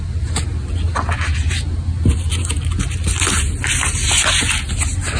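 Die-cut paper stickers rustling and crackling as they are picked up and shuffled through by hand on a tabletop: an irregular run of short crackles and rustles, busiest about halfway through.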